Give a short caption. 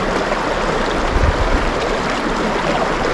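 Shallow creek water rushing and babbling steadily over rocks. A few short low thumps come through.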